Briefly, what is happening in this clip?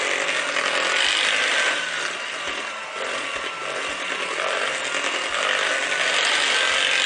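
Electric hand mixer running steadily on speed 2, a motor whine that wavers slightly as its twin beaters work through creamed butter, sugar and eggs.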